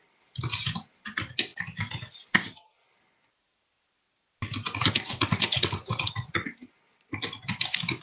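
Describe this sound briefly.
Typing on a computer keyboard: quick runs of key clicks in bursts.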